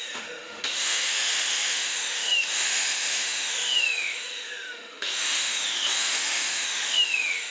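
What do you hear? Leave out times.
AGARO 33423 handheld dry vacuum cleaner running with a steady motor whine and rush of air as its crevice nozzle is worked over the fabric of a hair-covered handbag.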